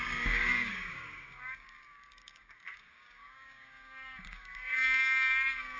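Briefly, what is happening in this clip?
Two-stroke 800 snowmobile engine running hard and steady through deep powder.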